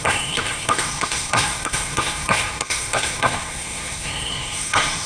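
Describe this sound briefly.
Hollow bamboo pole being chopped with a blade.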